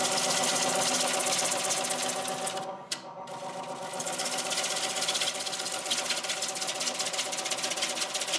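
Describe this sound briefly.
Wood lathe running while a 5/8-inch gouge cuts the face of a spinning basswood platter: a steady hiss of shavings over the lathe's hum.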